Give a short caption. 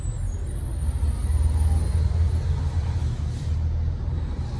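Cabin noise from the back of a 2017 Thomas Saf-T-Liner C2 school bus under way: a steady low engine and road rumble, with a few short knocks and rattles from the body.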